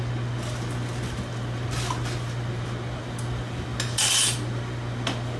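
Spoons and dishes clinking and being moved on a kitchen counter, with a few light clicks and one loud clatter about four seconds in. A steady low hum from a running microwave oven sits underneath.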